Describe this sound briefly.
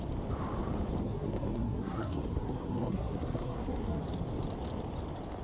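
Wind buffeting a helmet-mounted camera's microphone as a downhill mountain bike rolls fast over rocky grass, with scattered ticks and rattles from the tyres and bike on stones.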